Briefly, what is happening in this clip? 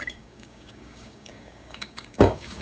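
Soy sauce being poured from a glass bottle into a glass mason jar mug, trickling and dripping. A few knocks.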